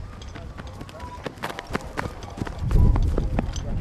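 Running footsteps on grass with sharp clacks, typical of the metal coupling heads on rolled fire hoses knocking as they are carried, among background voices. A loud low rumble comes in near the end.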